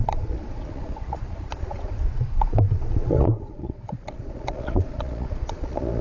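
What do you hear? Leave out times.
Muffled underwater sound through a GoPro's waterproof housing: a low rumbling wash of moving water that swells and fades, with scattered small clicks and crackles.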